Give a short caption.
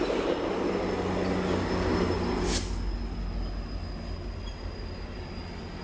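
GO Transit bilevel commuter train rolling past, its steel wheels making a steady rolling rumble on the rails.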